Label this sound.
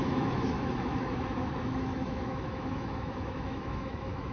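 vehicle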